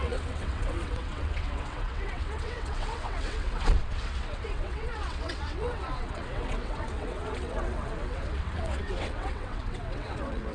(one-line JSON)
{"title": "cologne, greinstreet, parking area, sunday flee market", "date": "2009-08-19 13:30:00", "description": "sunday morning, regular flee market on a parking area\nsoundmap nrw: social ambiences/ listen to the people in & outdoor topographic field recordings", "latitude": "50.92", "longitude": "6.93", "altitude": "53", "timezone": "Europe/Berlin"}